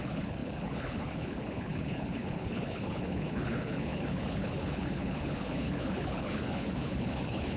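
Waterfall pouring into a creek pool: a steady, unbroken rushing noise.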